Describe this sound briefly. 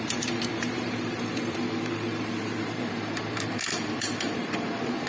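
Scattered clicks and light knocks of plastic and metal as the HP LaserJet P1005's main circuit board is fitted back onto the printer's side frame and its cables handled, over a faint steady hum.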